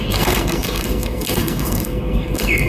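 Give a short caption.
Paper being folded and creased by hand: soft rustles with frequent sharp crease clicks.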